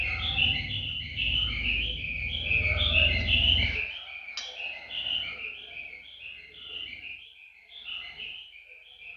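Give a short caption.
Small birds chirping in quick, continuous twittering runs.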